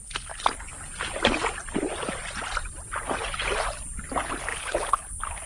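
Small waves lapping and splashing unevenly against the shore and the beached boats.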